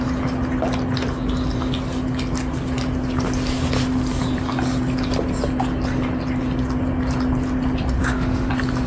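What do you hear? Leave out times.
Several Shih Tzus lapping broth and chewing food from their bowls: faint, scattered wet clicks and licks, over a steady low hum.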